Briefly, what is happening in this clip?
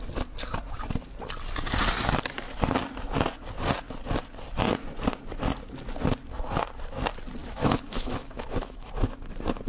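Crushed ice being bitten and chewed close to the microphone: a dense, rapid run of crunches and cracks all through.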